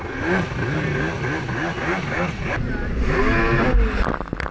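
A freestyle jet ski's engine revs up and down in quick swells, over and over, then winds down in a falling sweep. Over the last second come heavy splashes and thuds of water.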